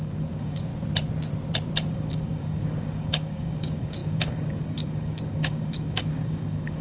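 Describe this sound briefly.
Olympus OM-D E-M1 Mark III shutter firing single frames again and again at irregular intervals, a couple dozen clicks, over a steady low hum.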